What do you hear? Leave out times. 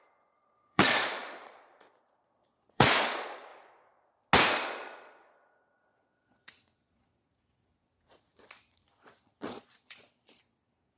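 Ruger SR22 .22 LR pistol firing at steel targets.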